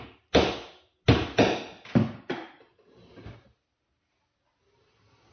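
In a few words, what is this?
mallet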